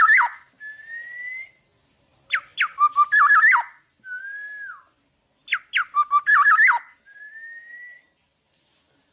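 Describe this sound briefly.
Black-naped oriole singing close up.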